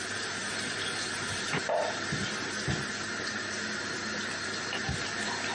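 Tap water running steadily into a bathroom sink, with one sharp click about one and a half seconds in.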